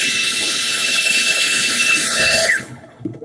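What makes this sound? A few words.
hair dryer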